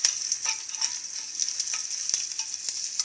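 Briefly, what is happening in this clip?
Garlic, curry leaves, dry red chilli and mustard seeds sizzling in hot oil for a tempering, with frequent sharp crackles and pops as they are stirred in the pan.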